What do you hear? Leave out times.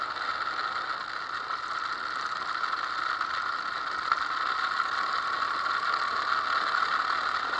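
Steady, muffled running noise of a motorcycle on the move, heard through a bike-mounted action camera: engine and wind mixed together, with little deep rumble.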